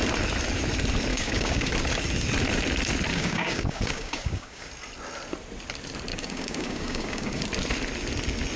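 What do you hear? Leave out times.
Santa Cruz Nomad mountain bike riding down dirt singletrack: wind rushing over the camera microphone and tyres on the dirt.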